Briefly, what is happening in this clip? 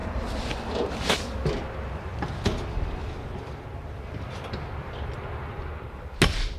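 Knocks and footfalls at the entry door and steps of a fifth-wheel RV as someone climbs inside.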